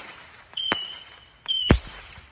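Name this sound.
fireworks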